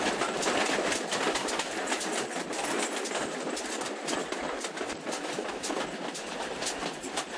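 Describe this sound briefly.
Heritage steam train running at speed, heard from an open carriage window just behind the locomotive: a loud, dense clatter of wheels on the rails with a steady rush of noise.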